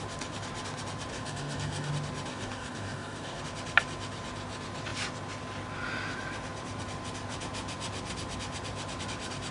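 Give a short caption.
Arteza Premium coloured pencil rubbing on paper in a steady run of quick back-and-forth strokes, laying down colour to darken the shading.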